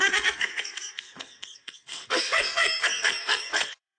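A person laughing in two high-pitched giggling bouts, each a quick run of short pulses, cut off suddenly near the end.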